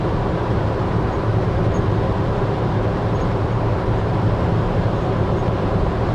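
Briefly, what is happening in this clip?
1948 Chevrolet 3100 pickup driving steadily at cruising speed, its inline six-cylinder engine running with a constant hum under tyre and wind noise.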